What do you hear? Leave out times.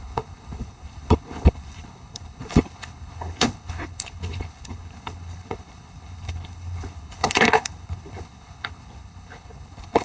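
Scattered clicks and clinks of a screwdriver and metal parts being worked by gloved hands on a Honda Dio scooter's carburetor.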